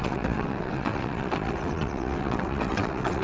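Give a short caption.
Carriages of a 12-inch-gauge miniature railway train rolling slowly past, their wheels clicking irregularly over the rail joints.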